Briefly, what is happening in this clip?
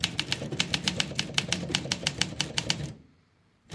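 Olympia SM7 Deluxe manual portable typewriter.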